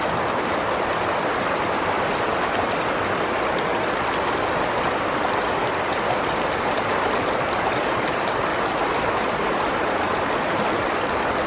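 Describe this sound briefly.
Shallow river water flowing steadily, an even running-water noise.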